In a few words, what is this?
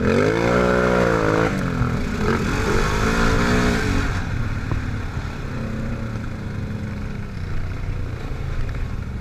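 ATV engine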